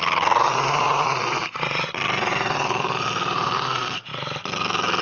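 Pug growling over the squash he is eating as a hand pets his head: long growls broken by short pauses for breath about one and a half and four seconds in.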